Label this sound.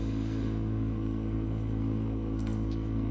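trading cards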